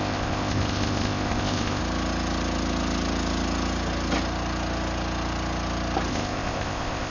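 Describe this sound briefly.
Small engine running steadily at a constant speed, its note shifting slightly a few times, with several brief sharp knocks over it.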